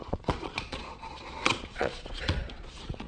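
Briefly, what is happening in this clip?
Handling noise as a cardboard advent calendar door is opened and a small paper-wrapped gift box is taken out and unwrapped.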